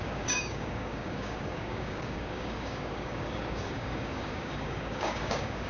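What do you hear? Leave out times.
Takyo TK1500 electric shredder running, a steady drone from its motor and spinning cutter disc.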